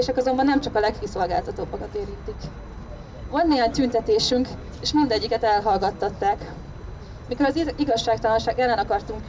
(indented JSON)
{
  "title": "Demonstration for Ahmed, Budapest - Demonstration Speeches for Ahmed",
  "date": "2016-12-03 16:25:00",
  "description": "There are three contributions on Hungarian and English: by the Migrant Solidarity Group of Hungary, by Amnesty International and by Arpad Shilling, a director from Budapest.",
  "latitude": "47.50",
  "longitude": "19.07",
  "altitude": "109",
  "timezone": "GMT+1"
}